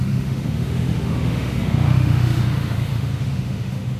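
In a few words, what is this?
vehicle engine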